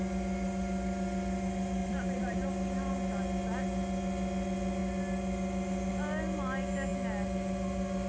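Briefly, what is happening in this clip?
A large engine running at a steady speed with a deep, even hum.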